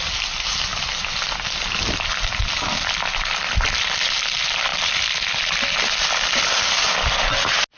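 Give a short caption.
Chayote pieces frying in a wok over a wood fire, a steady sizzling hiss that builds in loudness, cuts off suddenly and starts again a few times.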